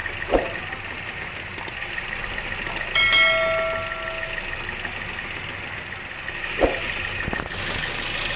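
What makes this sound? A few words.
strut mount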